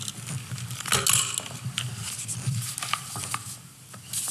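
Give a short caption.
Paper being handled and rustled close to a lectern microphone, with a few sharp crackles.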